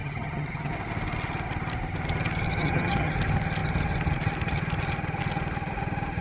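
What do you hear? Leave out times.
Two-wheeler's small petrol engine running steadily while being ridden.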